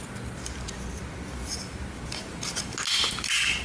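Handling noise from a plastic and aluminium mini tripod/selfie stick being gripped and worked by hand: mostly faint for the first three seconds, then a short scraping rub about three seconds in as the stick is pulled to extend it.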